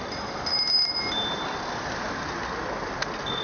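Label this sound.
bicycle bell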